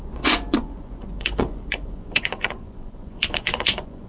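The piano-key controls of a portable cassette recorder clack down twice, pressed into record. Then comes a run of keystrokes on a TRS-80 Model 100's full-travel keyboard, with one louder key press near the end.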